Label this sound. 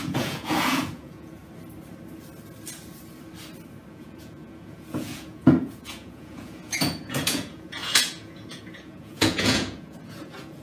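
wood rubbing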